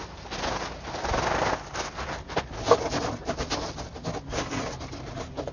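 Coarse pumice gravel pouring from a sack into a fabric-lined wooden box and being spread by hand: a rattling crunch of many small clicks.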